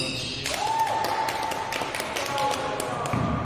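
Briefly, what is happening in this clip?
Sounds of a basketball game on an indoor court: the ball bouncing on the hardwood amid short knocks and players' voices.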